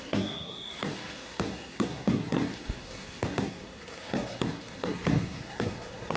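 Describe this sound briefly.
Fireworks display.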